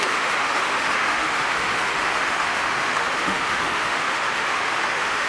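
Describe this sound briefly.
Concert audience in a church applauding steadily: dense, even clapping that keeps the same level throughout.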